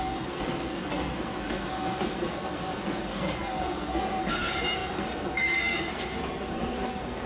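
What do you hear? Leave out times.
EF210 electric freight locomotive passing slowly with a DE10 diesel locomotive in tow: a steady whine over rumbling wheels that click over rail joints, growing louder as it comes closer.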